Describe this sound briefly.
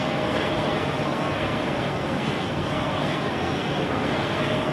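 Airbus A330-300's twin General Electric CF6-80E1 turbofans at takeoff power during the takeoff roll: a steady jet roar with a thin, even whine running through it.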